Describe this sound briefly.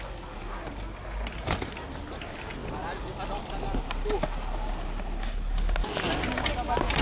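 Mountain-bike tyres rolling over hard pavement, with a few sharp knocks and people's voices in the background.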